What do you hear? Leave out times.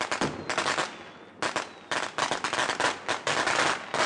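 New Year's Eve fireworks and firecrackers going off.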